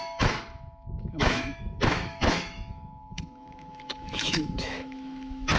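A string of .22 rimfire pistol shots at steel targets, sharp cracks roughly every half second to second, each hit leaving the steel plates ringing with clear tones that linger for several seconds.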